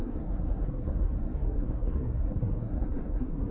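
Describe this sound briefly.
Steady road and engine noise inside a car cruising on a freeway: a low rumble with a faint steady hum.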